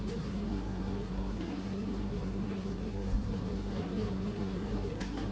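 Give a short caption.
Steady mechanical hum of a running motor or engine, holding one pitch, with a few faint ticks over it.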